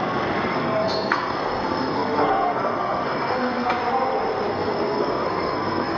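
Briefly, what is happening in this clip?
Automatic laminating machine running: a steady mechanical noise with a thin high whine held throughout and an occasional sharp click.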